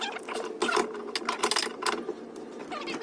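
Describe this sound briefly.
Ratchet wrench with a socket and extension clicking in bursts as the 10 mm door-mirror bolts are backed out, with metallic clinks of the tool and bolts between the bursts.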